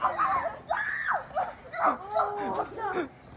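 Children shrieking and shouting excitedly while playing, a string of short, high-pitched cries that rise and fall.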